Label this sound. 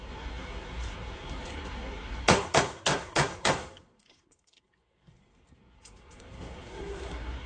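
pistol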